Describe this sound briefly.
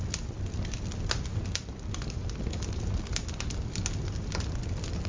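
Wood fire burning: a steady low rush of flames with frequent sharp crackles and pops throughout.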